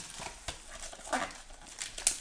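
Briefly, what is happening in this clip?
Plastic shrink-wrap crinkling and tearing and cardboard boxes being opened and handled, in irregular rustling bursts with small clicks: 2020 Topps Finest baseball boxes being unwrapped.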